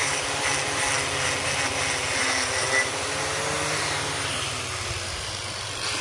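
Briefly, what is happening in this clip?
Makita angle grinder with a carving disc grinding into the dead wood of a Chinese elm: a steady motor whine whose pitch wavers as the disc bites and eases, over a rasping, scraping grind.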